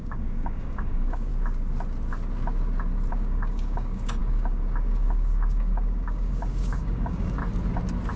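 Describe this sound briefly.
Scania truck's diesel engine running with a low, steady rumble, heard from inside the cab while driving.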